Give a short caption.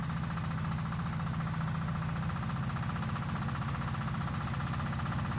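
A homemade tractor's engine runs steadily as the tractor pushes dirt with its front blade.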